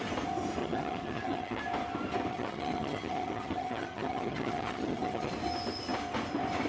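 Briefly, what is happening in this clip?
Freight train's container wagons rolling past, wheels clattering over the rail joints with brief high squeals now and then. Over it a level-crossing alarm bell rings steadily in an even, pulsing beat.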